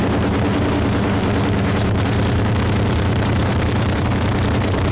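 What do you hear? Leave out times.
Dirt-track stock car's V8 engine heard from inside the cockpit, loud and running at a steady low speed.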